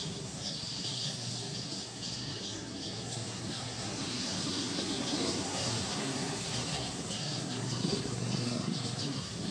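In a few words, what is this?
bird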